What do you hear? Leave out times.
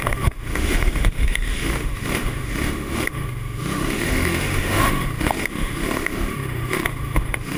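Pit bike's small single-cylinder four-stroke engine revving up and down over and over as it is ridden hard on a rough dirt trail, with sharp knocks and rattling from the bike over bumps, heard through a handlebar-mounted camera.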